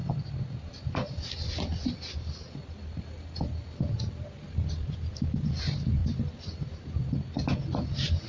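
Pastel scratching and the hand rubbing across drawing paper in short strokes, with several sharp clicks or taps scattered through, the loudest about half a second in and near the end, over a low hum.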